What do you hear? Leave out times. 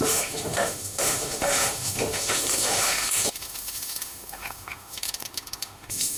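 Tempering spices (mustard seeds, split chana and urad dal, cumin and fennel) sizzling and crackling in hot oil in a metal kadai, stirred with a perforated steel skimmer that scrapes the pan.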